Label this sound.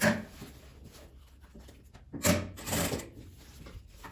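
sewing machine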